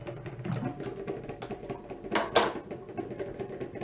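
Light clicks and taps of a plastic idli mold being handled on a stone counter, with one brief louder clatter about two and a half seconds in.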